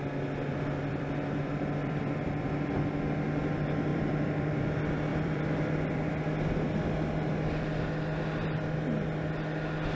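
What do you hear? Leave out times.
Honda CBR600RR's inline-four engine running at a steady cruising speed, one even engine note, with wind rushing over the microphone.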